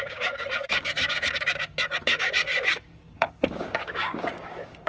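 A spoon scraping fast around a plastic mixing bowl as slime ingredients are stirred, a quick run of rasping strokes. The strokes stop about two and a half seconds in, then resume more sparsely and unevenly.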